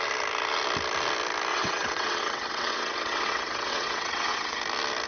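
Perfection game's wind-up timer running with a steady mechanical buzz as it counts down toward the pop-up, with two soft knocks about a second and one and a half seconds in.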